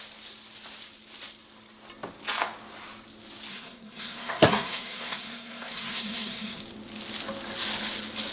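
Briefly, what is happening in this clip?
Gloved hands mixing green onions with wet chili seasoning for green onion kimchi and packing them into stainless steel containers, a soft wet rustling and squishing.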